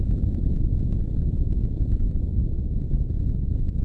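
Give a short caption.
Loud, continuous deep rumble of a nuclear explosion from test footage, steady throughout.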